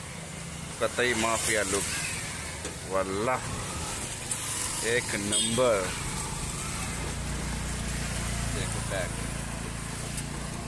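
A small motorcycle engine running steadily at low speed, with a heavier low rumble building from about six and a half seconds in as the bike moves off along the street.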